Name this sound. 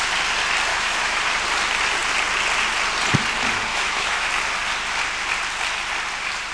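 audience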